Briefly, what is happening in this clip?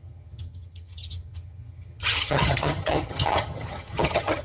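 Beyblade Burst spinning tops clattering in a plastic Hyperstar stadium.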